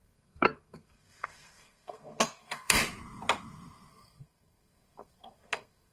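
Glass pot lid clinking and rattling against the rim of a small frying pan as it is put on, with several sharp knocks and a brief scraping rattle in the middle, then lighter ticks. Near the end a low steady hum starts.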